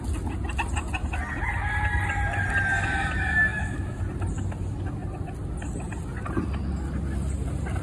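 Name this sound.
chicken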